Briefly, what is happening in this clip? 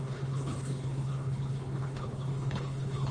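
Eating at the table: scattered light clicks and ticks from chewing crunchy vegetables and a metal spoon and chopsticks touching the bowl, over a steady low hum.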